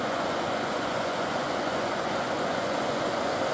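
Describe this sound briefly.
Steady rush of surf breaking along the shore and over rocks.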